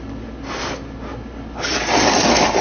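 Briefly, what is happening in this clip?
A person slurping black-bean-sauce (jjajang) instant noodles, with a couple of short slurps.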